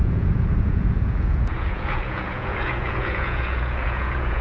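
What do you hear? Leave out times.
Outdoor ambience dominated by low engine noise.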